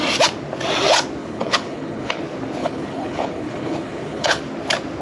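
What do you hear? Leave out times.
Metal palette knife scraping and spreading thick modelling paste across a canvas.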